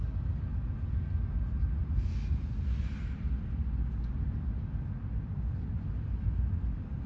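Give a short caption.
Union Pacific diesel locomotives moving through a rail yard: a steady low engine rumble.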